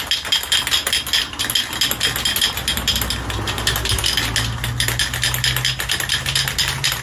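Aerosol spray paint cans being shaken hard, the mixing balls inside rattling in a fast, steady clatter.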